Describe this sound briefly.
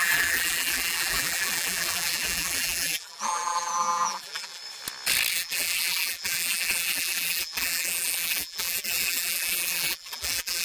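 A turning tool cutting the outside of a fruitwood bowl blank spinning on a wood lathe.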